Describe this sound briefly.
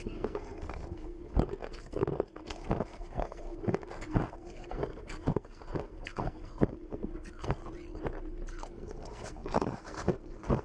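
Biting and chewing mouthfuls of frost-covered ice close to the microphone.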